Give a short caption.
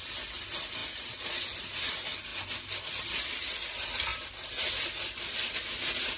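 Thin plastic disposable gloves crinkling and rustling as salt is shaken onto raw chicken breasts in a glass bowl and rubbed in by hand.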